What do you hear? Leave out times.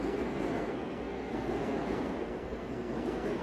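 R143 subway train pulling into an underground station and slowing, with loud wheel-on-rail rumble and clicks over the rail joints.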